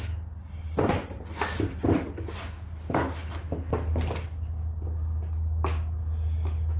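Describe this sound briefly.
Pneumatic staple gun firing staples into the wooden frame.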